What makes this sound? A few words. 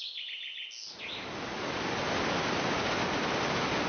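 rushing water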